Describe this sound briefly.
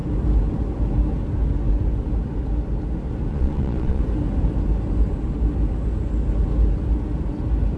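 Steady low rumble of road and engine noise heard from inside a car driving along a paved road.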